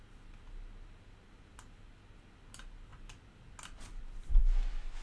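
A few separate clicks of a computer keyboard and mouse, spread out over several seconds, then some louder low thumps from about three and a half seconds in.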